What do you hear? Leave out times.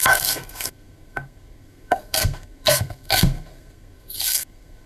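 Kitchen knife chopping on a wooden cutting board.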